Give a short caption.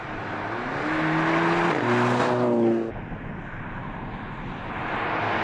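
Mercedes-AMG CLA 45 Shooting Brake's turbocharged 2.0-litre four-cylinder engine and exhaust as the car drives past at speed several times. Each pass swells to a loud peak and drops in pitch as it goes by, and the sound cuts off sharply between shots.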